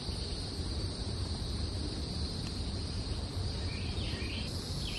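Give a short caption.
Woodland insects droning steadily at a high pitch.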